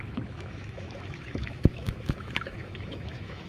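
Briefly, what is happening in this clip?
Kayak paddling on a calm river: soft water noise from the paddle, with a few scattered sharp knocks and drips.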